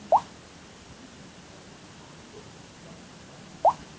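A Hisense U972 smartphone's touch-feedback sound as on-screen setup buttons are tapped: two short blips that rise in pitch, about three and a half seconds apart. In between, near silence.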